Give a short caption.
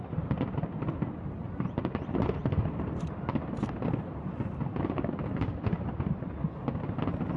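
Fireworks display: a dense, continuous barrage of bangs and crackling from aerial shells bursting one after another, with voices of the crowd underneath.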